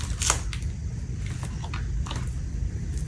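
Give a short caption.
Layers of frayed Kevlar armor fabric rustling and crinkling as they are handled and peeled apart by hand.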